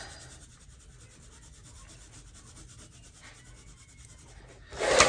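Colored pencil shading on sketchbook paper: a faint scratchy rubbing of quick back-and-forth strokes. A brief louder rustle comes near the end.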